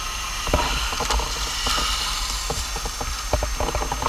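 Gloved hands rummaging through a wallet and papers, making scattered clicks and rustles over a low, uneven rumble.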